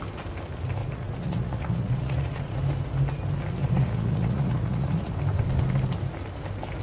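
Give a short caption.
Tomato sauce simmering in a pan, faint and crackly with tiny pops and spatters of bubbles, over a low hum that swells and fades.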